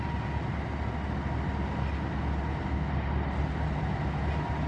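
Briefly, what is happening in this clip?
CC 206 diesel-electric locomotive hauling a passenger train past, its diesel engine running loud and steady with a steady whine over it. The train's wheels run along the rails.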